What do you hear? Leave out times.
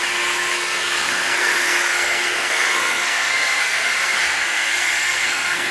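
Handheld heat gun running steadily, its fan blowing air with a constant motor hum as it warms vinyl wrap film.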